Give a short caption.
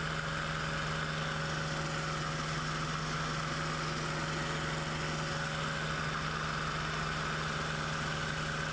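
Grumman F8F Bearcat's Pratt & Whitney R-2800 radial engine and propeller droning steadily in flight, heard from inside the cockpit.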